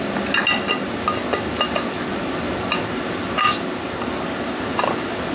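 Light metallic clinks and taps from a machined aluminum part being handled and turned over in the hands, scattered irregularly, with the loudest tap about three seconds in.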